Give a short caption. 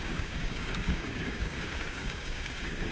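A dog sled running along a packed snow trail behind a team of sled dogs: the steady noise of the sled and its runners over the snow, with the dogs' footfalls.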